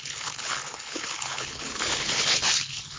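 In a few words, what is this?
paper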